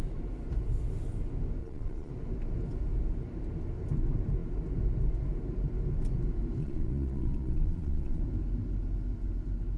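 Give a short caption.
Steady low road rumble of a car driving, heard from inside the cabin.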